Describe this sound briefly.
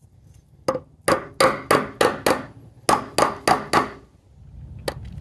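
Hammer blows on a 36 mm socket, driving the new front main seal into a Porsche 944 oil pump housing.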